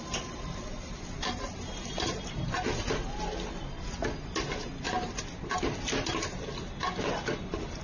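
A spatula stirring thick marinated chicken in a pressure cooker: irregular scraping and knocking strokes against the metal pot, a few a second, over a faint sizzle of hot oil.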